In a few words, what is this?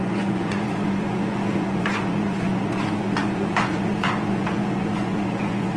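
tongs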